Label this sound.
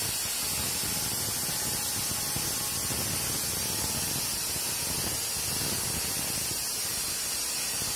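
circular saw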